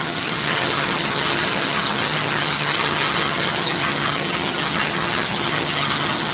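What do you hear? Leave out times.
Multipurpose grinding mill (mesin cacah) driven by an 8 hp diesel engine, running steadily under load as dry crop waste is fed into its hopper and milled to powder: a steady engine drone mixed with a grinding hiss.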